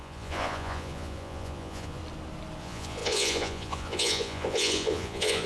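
Ratchet wrench clicking in a run of back-and-forth strokes, starting about three seconds in, as the bottom bolt of a VW swing-axle spring plate is loosened.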